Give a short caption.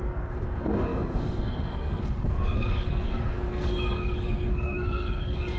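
Wind and engine rumble on a ferry's open deck, with a steady hum underneath.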